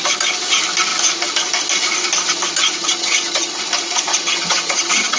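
Shredded chicken, sweet corn and shiitake mushrooms sizzling in a frying pan while being stir-fried with chopsticks, with many light clicks of the chopsticks against the pan.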